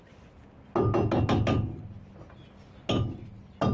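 Front brake disc of a 2001 Mazda MPV being knocked and worked free of the hub, giving sharp metallic clinks that ring: a quick run of about five about a second in, then three more single knocks.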